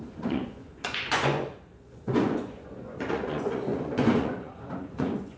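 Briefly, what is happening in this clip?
Knocks and clacks of play on a coin-op pool table: cue strikes and balls hitting one another and the cushions, about nine sharp hits.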